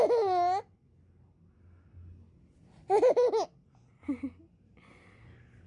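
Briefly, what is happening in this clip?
Six-month-old baby squealing and babbling in about five short, high-pitched bursts whose pitch rises and falls, some of them laugh-like, with quiet gaps between.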